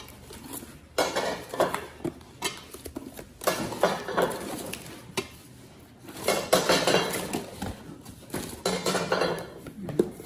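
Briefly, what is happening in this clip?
Villeroy & Boch porcelain Christmas soup plates clinking against one another as they are lifted out of their box and stacked, with cardboard packing rustling in between.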